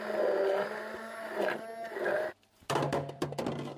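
Stick blender running in a plastic beaker, puréeing a liquid herb marinade with a steady motor whirr that cuts off about two and a half seconds in. A few sharp knocks and clatter follow near the end.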